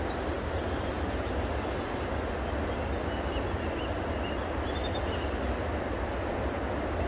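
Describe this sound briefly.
Steady, even outdoor background rush with a few faint, short bird chirps scattered through it.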